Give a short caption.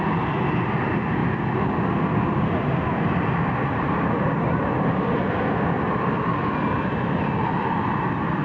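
Harrier jump jet's Rolls-Royce Pegasus vectored-thrust turbofan running at high power to hold the aircraft in a hover, a loud, steady jet noise that holds without a break.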